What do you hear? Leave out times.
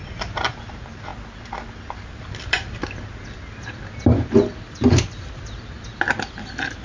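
Metal washers and cake-stand fittings clinking and tapping against each other, the table and the resin tray: scattered light metallic clicks and knocks.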